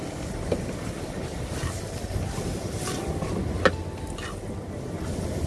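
Wind rumbling on the microphone, with a few clinks and scrapes of a metal spatula against a steel wok as vegetables are stir-fried; one sharp metallic clink about three and a half seconds in.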